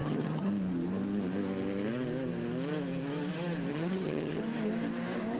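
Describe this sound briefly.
Engines of battered, stripped-down rodeocross cars racing on a dirt track, their pitch rising and falling as they rev up and ease off.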